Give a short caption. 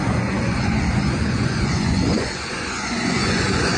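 A motor vehicle passing by.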